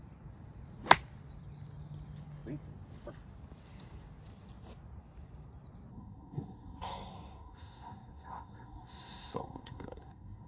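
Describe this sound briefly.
A golf club striking a ball.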